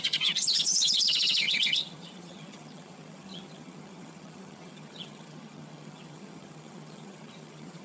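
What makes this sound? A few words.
songbird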